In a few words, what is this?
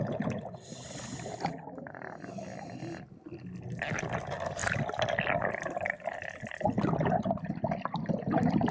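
scuba regulator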